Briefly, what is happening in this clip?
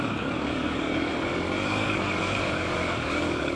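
KTM Freeride enduro motorcycle engine running as the bike is ridden along a dirt trail, its pitch rising and falling with the throttle.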